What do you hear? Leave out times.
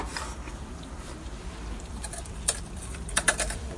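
Chinese cleaver chopping shark on a wooden cutting board.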